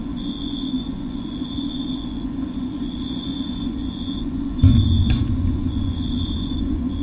Orvieto (Italy), country house. Cicadas, crickets, wind through ceramic flowerpot.
Cicadas, crickets, wind filtered trough a found empty ceramic flowerpot.
26 August 2010, 21:20